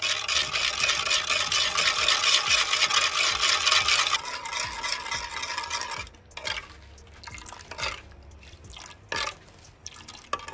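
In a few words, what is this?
liquid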